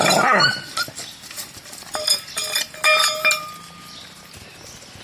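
A dog gives a loud cry lasting under a second at the start. Then a metal bowl is knocked, clinking and ringing several times about one and a half to three seconds in.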